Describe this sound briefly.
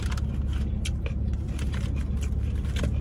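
A person eating: small crunches and clicks of chewing, scattered irregularly over a steady low hum.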